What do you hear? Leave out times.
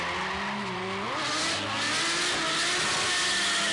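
Drift car engines revving hard, their pitch rising and falling with the throttle, over tyres skidding and squealing.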